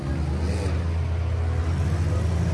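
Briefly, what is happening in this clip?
Demolition derby cars' engines running together in a loud, steady low drone.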